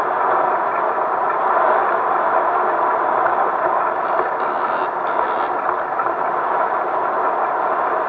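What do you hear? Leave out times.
Off-road motorcycle engine running steadily while riding a rough, rocky dirt track, heard dull and muffled.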